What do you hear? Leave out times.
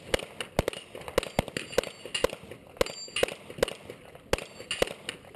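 Gunfire.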